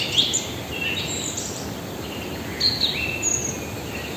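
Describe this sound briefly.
Songbirds singing faintly: a scatter of short high chirps and trills throughout.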